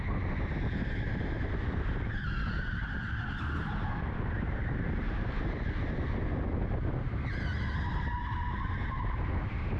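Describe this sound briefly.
Electric go-kart driven hard, heard from onboard: a steady rumble of the kart rolling.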